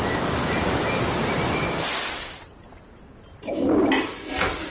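Rushing roar of a large waterfall, a steady heavy wash of falling water that fades out after about two and a half seconds. Two short, duller sounds follow near the end.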